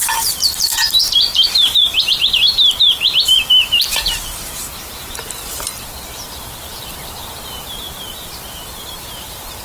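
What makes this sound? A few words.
bird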